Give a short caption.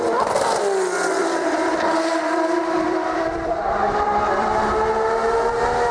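Ferrari V12 track cars, a LaFerrari FXX K and a 599XX, running at speed past the track edge, the engine note rising and falling through gear changes and throttle.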